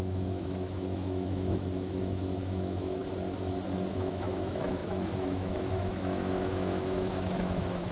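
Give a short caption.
Bass boat's outboard motor running at a steady speed while the boat travels across the lake.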